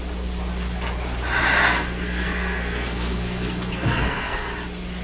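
A person breathing audibly, two slow breaths about two and a half seconds apart, over a low steady hum.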